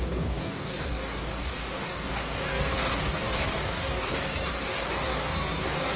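SUV's engine running and its tyres rolling over slushy, icy packed snow, heard from close beside the front wheel, with a faint steady tone throughout.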